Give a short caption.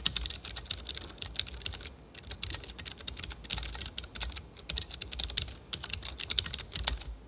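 Fast typing on the Aorus 17 gaming notebook's keyboard, whose Omron B3KL low-profile mechanical switches give a quick, irregular run of key clicks.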